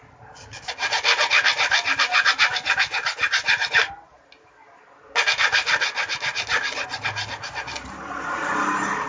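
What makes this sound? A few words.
hand file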